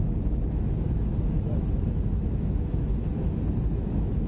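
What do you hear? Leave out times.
Cabin noise inside an Airbus A320 on final approach: a loud, steady low rumble of the engines and airflow heard through the fuselage.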